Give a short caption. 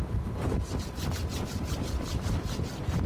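Lecture-room background noise in a pause between speech: a low, uneven rumble with scattered faint knocks and a thin steady tone in the recording.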